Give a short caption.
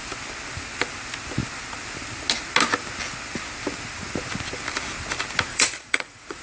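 Pliers and hand tools clicking and knocking against plastic engine fittings and a hose clamp while a hose is worked off its port, a handful of sharp separate clicks over a quiet background.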